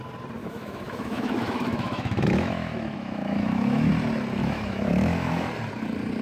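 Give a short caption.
Yamaha Raptor 700R quad's single-cylinder four-stroke engine revving hard under load on a dirt hill climb.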